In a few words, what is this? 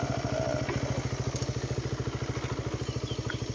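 motorcycle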